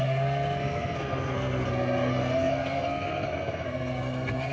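Polaris snowmobile engine running steadily as the sled drives across the snow, its pitch starting to rise at the very end as the throttle opens.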